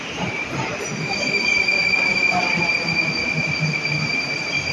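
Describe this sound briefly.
Metro train running along an underground station platform, its wheels squealing with a steady high tone over the rumble of the wheels.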